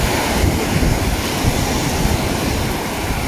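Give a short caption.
Wind buffeting the microphone over the steady wash of small waves breaking on a sandy beach.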